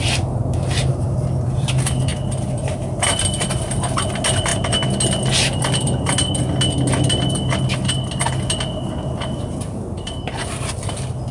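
Irregular light clicks, taps and scrapes from hands working along the edge of a new windshield on its stand, over a steady low hum.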